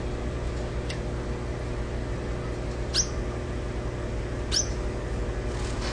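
Gouldian finch giving short, high-pitched calls: a faint one about half a second in, then two clearer ones about a second and a half apart, over a steady low hum.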